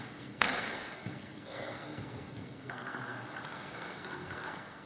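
A table tennis ball gives one sharp click about half a second in, ringing on in the big hall. A couple of seconds of softer hissing hall noise follow.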